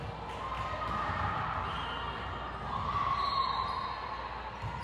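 Volleyball gym: a ball thumping several times on the hardwood court floor over a steady background of crowd and player voices.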